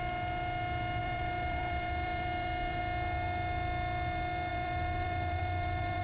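Proof-test bed's pulling machinery running under load with a steady high whine and a low rumble beneath, as it tensions a galvanized strand assembly toward its breaking point.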